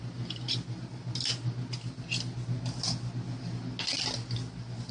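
Light plastic clicks and taps from hard styrene model-kit parts being set down and handled on a cutting mat, about half a dozen spread through, with a short cluster about four seconds in. A steady low hum runs beneath.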